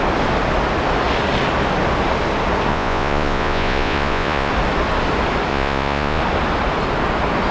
Olsztyn, Polska - West train station (3)
Beyond station border. Closer to old train bridge. City atmosphere in rush hour. Microphone headed to old city.